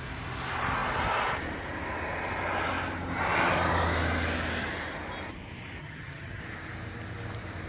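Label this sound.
vehicle engine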